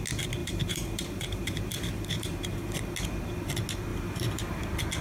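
A knife blade scratching the surface of an aluminium drink can through a coat of petroleum jelly: a faint, irregular run of small scratchy clicks. The scraping cuts through the aluminium's oxide layer while the jelly shields the bared metal from the air, so that solder will take.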